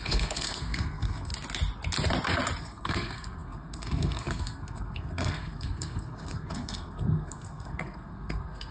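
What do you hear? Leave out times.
Small knife cutting and scraping into a silver-coated bar of dry hard soap: quick, irregular crackly scrapes and clicks in short runs with brief pauses.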